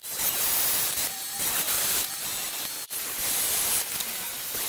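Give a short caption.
Sieg X1 mini mill running.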